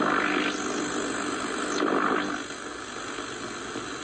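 Static and hiss from a Sony ICF-F12S portable radio's speaker as it is tuned across the lower shortwave band, below 9 MHz, with no station coming in. A steady low tone sits under the hiss for the first half and stops, with a click about two seconds in.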